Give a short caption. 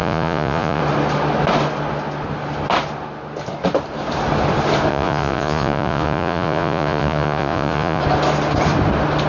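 Large cardboard shipping box being handled and shifted.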